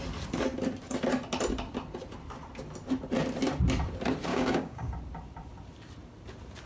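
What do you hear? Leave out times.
Scattered light clicks, taps and rustles of parts being handled, coming in clusters with quiet gaps between.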